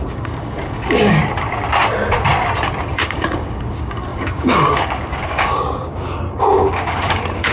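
A man exercising through his final reps, making short strained vocal sounds with a falling pitch about every two to three seconds. Sharp clicks and knocks come in between.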